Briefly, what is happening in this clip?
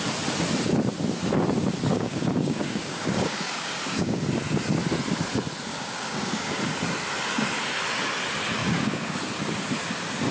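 A steam-hauled passenger train in motion, heard from an open carriage window.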